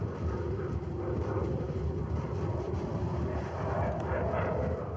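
Strong wind buffeting the camera's microphone on an exposed mountain summit: a steady, loud, low rumble.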